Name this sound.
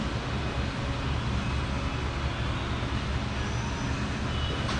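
spray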